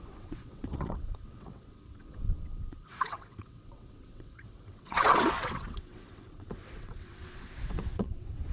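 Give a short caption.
Handling noise from a camera being moved against clothing aboard a kayak.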